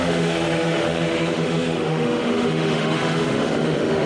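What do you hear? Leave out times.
Speedway motorcycles' 500 cc single-cylinder methanol engines.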